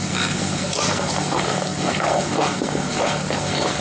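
A person chewing a mouthful of cooked green beans: faint, scattered soft clicks of chewing over a low steady hum.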